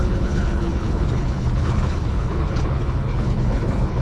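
Ford Escort Mexico rally car heard from inside the cabin, its engine running hard at a fairly steady pitch while it drives on gravel, under heavy road noise with a few sharp clicks.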